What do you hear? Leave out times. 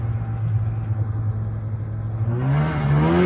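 Vintage snowmobile's two-stroke engine idling.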